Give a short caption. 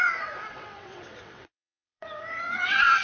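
Angry cat caterwauling: long, loud, wavering yowls that rise and fall in pitch.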